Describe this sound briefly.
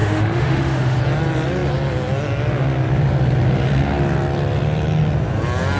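A pack of motocross bikes racing through deep sand, many engines at once revving up and down, their pitches rising and falling and overlapping without a break.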